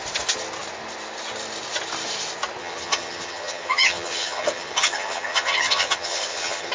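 Knife slicing and tapping on a plastic cutting board in a run of short clicks, with parchment paper crinkling as it is laid into a metal baking tray. A few short, high, wavering chirps come through.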